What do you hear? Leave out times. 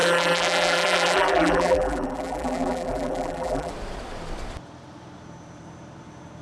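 Ferrari 599 GTB's naturally aspirated V12 on a chassis dyno.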